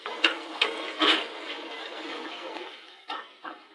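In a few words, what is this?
tap water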